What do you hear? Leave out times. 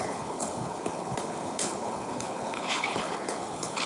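Pileated woodpecker chipping at a dead tree trunk while foraging for insects.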